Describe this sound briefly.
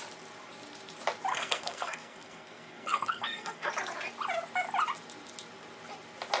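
Crinkling and rustling of plastic wrap and packaging as ornaments are handled and unwrapped, a string of irregular crackles with small squeaks.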